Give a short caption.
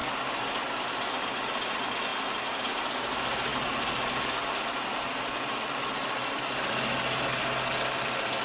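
A universal milling machine runs steadily while a vertical end mill cuts a radial step, the workpiece fed round on a rotary table: a continuous machine hum with the steady sound of the cutter in the metal.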